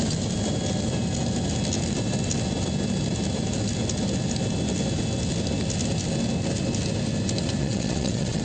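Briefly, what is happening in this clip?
Airbus A320's jet engines spooling up to takeoff power, heard from inside the cabin.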